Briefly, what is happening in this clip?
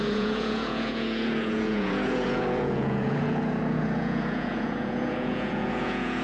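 Racing saloon car engines running hard on a dirt track, their pitch rising and falling as the cars lap.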